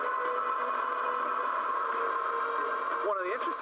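Steady road noise of a small car driving along a dirt road, its engine and tyres on gravel making an even rush. A man's voice starts near the end.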